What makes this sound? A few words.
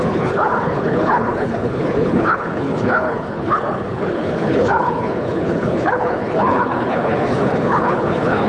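dog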